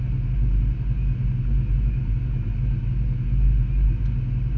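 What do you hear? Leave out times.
Off-road vehicle's engine idling steadily while the vehicle stands still.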